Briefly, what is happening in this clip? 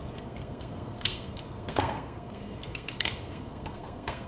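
Plastic mesh sleeve and plastic nursery pot of a potted orchid being handled: soft rustling with a handful of sharp plastic clicks and crinkles.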